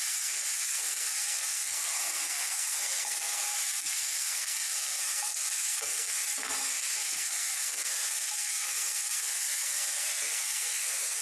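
Chopped button mushrooms sizzling steadily as they fry in hot oil in a kadhai on high flame, stirred with a spatula, with a couple of brief scrapes near the middle.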